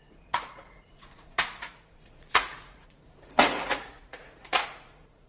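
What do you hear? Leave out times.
Toy guns and their cardboard boxes being set down one after another on a mat.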